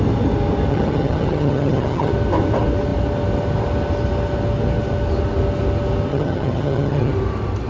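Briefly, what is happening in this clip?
Osaka Metro 24 series subway train running, heard from inside the car: the whine of its Hitachi IGBT VVVF inverter and traction motors falls slowly in pitch as the train slows under braking, over a steady rumble of wheels on rail.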